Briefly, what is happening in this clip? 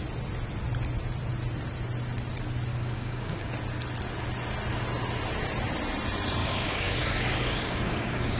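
Steady low rumble of road travel and street traffic.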